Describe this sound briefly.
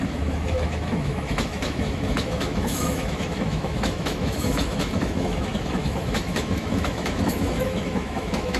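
Passenger trains running past.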